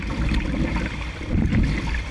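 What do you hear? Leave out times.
Water rushing and splashing along the hull of a small sailing dinghy moving fast through chop, with wind buffeting the microphone in uneven gusts.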